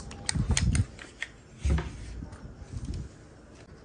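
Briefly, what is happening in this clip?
Small plastic RC-car parts and a circuit board being handled, making scattered light clicks and taps over a steady low hum.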